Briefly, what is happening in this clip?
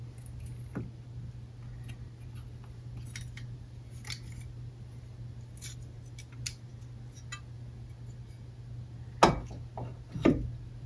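Steel combination square being handled and set against painted door trim.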